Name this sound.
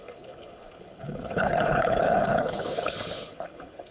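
scuba bubbles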